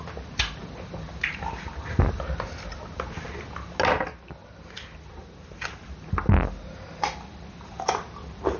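Close-up eating sounds: bites and chewing of raw guava, with scattered short clicks and knocks, the loudest about four and six and a half seconds in.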